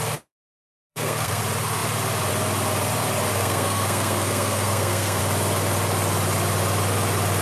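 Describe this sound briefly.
Cub Cadet zero-turn mower engine running steadily, just started, as the mower is driven off the trailer.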